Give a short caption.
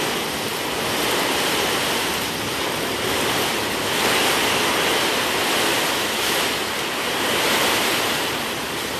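Heavy rain falling steadily, an even rushing hiss.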